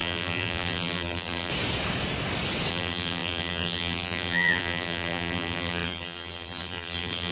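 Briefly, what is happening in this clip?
Rainforest birds calling.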